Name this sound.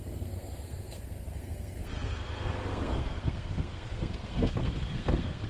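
motorcycle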